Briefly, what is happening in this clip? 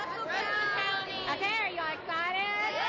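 A group of young girls shouting and cheering excitedly together, many high-pitched voices overlapping, rising and falling.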